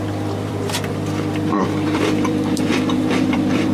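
Steady low electrical hum made of several fixed tones, with faint handling of a foil sachet of condensed milk, a small click about a second in, and a brief murmur of voice a little under two seconds in.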